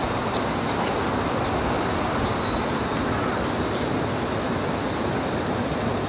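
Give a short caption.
Steady rushing outdoor noise.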